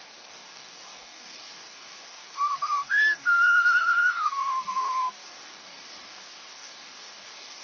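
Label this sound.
whistling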